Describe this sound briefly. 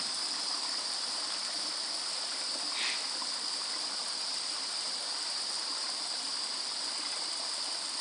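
Steady high-pitched steam hiss from the Accucraft BR Class 7 Britannia live-steam model locomotive, its blower left on after the fire has been put out.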